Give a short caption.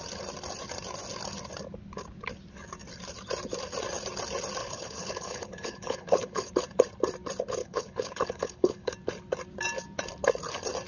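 Egg yolks and sugar being beaten by hand with a whisk in a glass bowl.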